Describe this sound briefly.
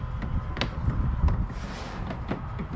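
A fish-finder transducer cable being coiled by hand, with scattered light clicks and a brief rustle as it is handled, over a steady low rumble.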